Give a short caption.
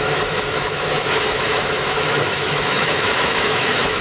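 Steady running noise of a train in motion.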